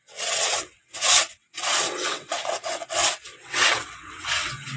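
Plastic toy dump truck being pushed and handled on sandy ground: a run of short, irregular scrapes and rubs of plastic wheels and body on grit and sand.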